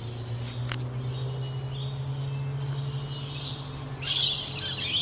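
Australian magpie calling: warbling, rising notes from about two seconds in, then a louder harsh burst of calling near the end. A steady low hum runs underneath.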